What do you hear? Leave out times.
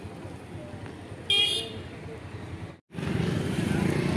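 Engine and road noise of a two-wheeler riding through street traffic.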